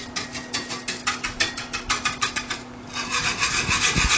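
Metal wire whisk scraping around the bottom of a cast iron skillet, stirring and breaking up eggs as they scramble. Quick, even strokes come about five a second, pause briefly near the three-second mark, then turn to denser scraping.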